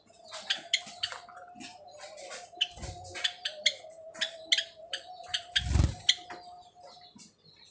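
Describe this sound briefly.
Java sparrows calling with many short, sharp chirps in quick succession, over a faint steady hum.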